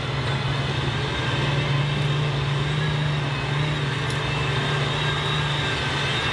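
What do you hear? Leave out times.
Aston Martin Valkyrie's 6.5-litre Cosworth V12 running at low, steady revs as the car rolls slowly by, a deep even drone with a layered tone above it.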